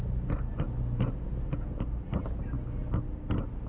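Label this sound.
ferry engine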